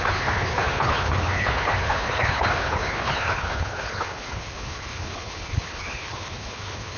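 Countryside ambience: birds chirping and calling over a low rumble, fading down to a faint background about halfway through.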